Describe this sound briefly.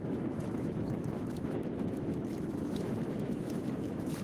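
Steady rushing wind noise on the microphone over open river water, with faint scattered splashing ticks.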